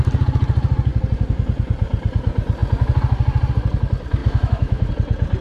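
Royal Enfield Classic 350's 349 cc single-cylinder engine thumping with an even, steady beat while the bike is ridden at low speed. The beat breaks briefly a little past three and a half seconds in.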